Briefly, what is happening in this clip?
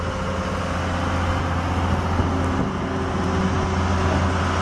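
Gradall G660E excavator's Cummins six-cylinder diesel engine running steadily.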